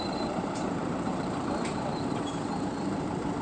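Outdoor traffic ambience carried by the steady low hum of an idling engine, with a couple of brief faint ticks about a half and one and a half seconds in.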